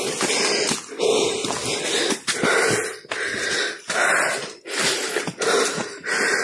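Heavy, quick breathing close to the microphone: a hiker panting in and out while climbing a steep rocky trail.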